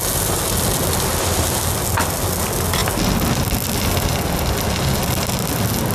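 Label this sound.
barbecue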